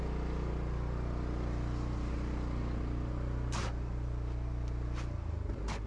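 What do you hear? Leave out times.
An engine running steadily at idle.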